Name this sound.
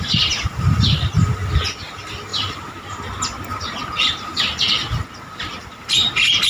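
bird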